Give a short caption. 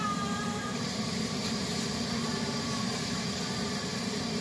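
Steady low rush of a restaurant wok range's gas burner and exhaust hood.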